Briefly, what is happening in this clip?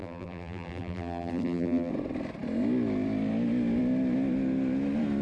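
Off-road dirt bike engine under race throttle, revving up and easing off in short surges.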